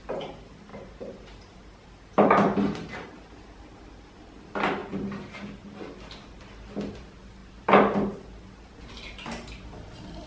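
Hand-handling noises at a potter's wheel with a ball of clay on the wheel head: three short knocks about two and a half seconds apart among smaller taps. A faint steady hum comes in near the end as the electric wheel starts up.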